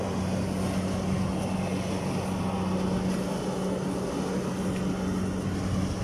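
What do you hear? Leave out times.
Kubota crawler combine harvester's diesel engine running at steady high revs as it harvests, a constant droning hum.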